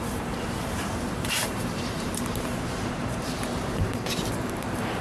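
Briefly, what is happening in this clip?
Two cats play-fighting: quiet scuffling and pawing.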